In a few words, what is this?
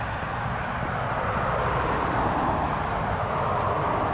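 vehicle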